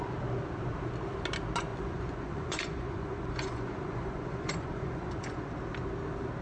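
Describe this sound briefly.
Metal clinks and clanks as a front strut assembly (shock absorber, coil spring and top mount) held in a screw-type coil spring compressor is handled and turned. There are about eight separate knocks.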